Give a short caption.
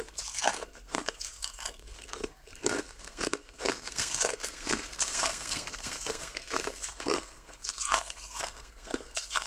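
A person biting and chewing hard crushed ice.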